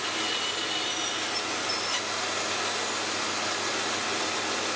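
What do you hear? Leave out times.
Vertical band saw running and cutting through thin aluminium plate, a steady mechanical whir with thin high whines that slide down in pitch several times as the blade bites.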